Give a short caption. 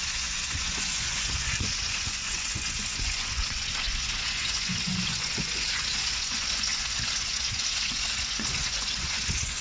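Fish frying in hot oil in a large pan: a steady sizzle with scattered crackles and pops.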